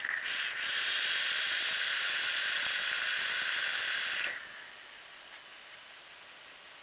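A few small clicks, then a long draw on a rebuildable dripping atomizer fired on a mechanical mod: a steady hiss of air and vapour through the atomizer for about four seconds that cuts off suddenly.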